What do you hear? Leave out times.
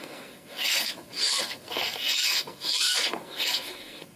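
The homemade hovercraft's two linked plywood rudders swung back and forth, giving about six short rasping strokes, each with a gliding pitch.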